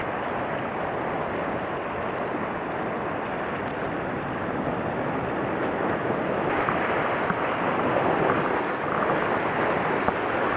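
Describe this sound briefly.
Sea surf washing and breaking on a rocky shore, heard as a steady rushing, with wind buffeting the microphone.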